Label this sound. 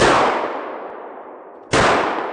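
gunshot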